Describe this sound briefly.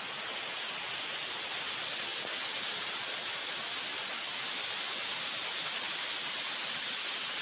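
Waterfall: the steady rush of water pouring down onto rocks.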